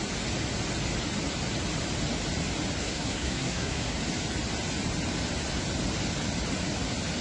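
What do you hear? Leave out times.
Muddy floodwater rushing in a steady roar from a stream and waterfall swollen by heavy rain.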